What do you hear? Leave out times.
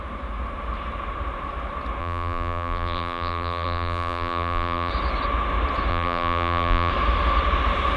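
Diesel-hauled train on the Norfolk Southern Pittsburgh Line approaching and growing steadily louder: a deep rumble with a steady high whine over it.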